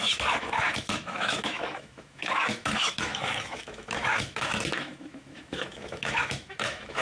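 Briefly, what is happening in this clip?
Fingerboard tricks on a wooden box and tabletop: repeated sharp clacks and knocks of the tiny deck and wheels landing and popping on wood, with metal scrapes of the board grinding along a metal rail.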